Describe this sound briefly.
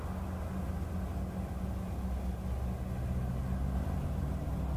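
Diesel locomotives of an approaching freight train running in the distance: a steady low rumble and hum, with a few brief louder noises along the way.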